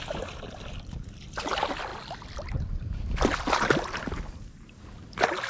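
A hooked fish thrashing and splashing at the surface of shallow water, in three bursts: one about one and a half seconds in, a longer and louder one around three and a half seconds in, and a short one near the end.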